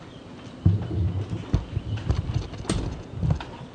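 A run of irregular dull thumps with a few sharper knocks, starting about a second in and lasting under three seconds, like movement on wooden boards.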